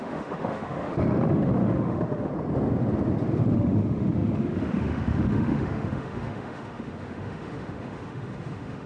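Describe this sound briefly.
Thunder from a severe lightning storm over steady rain.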